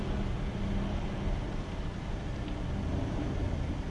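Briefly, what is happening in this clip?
Scania R450 truck's engine and road noise running steadily while driving.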